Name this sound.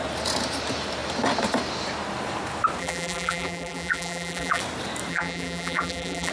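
chicken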